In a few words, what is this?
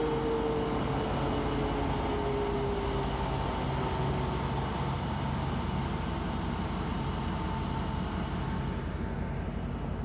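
diesel locomotive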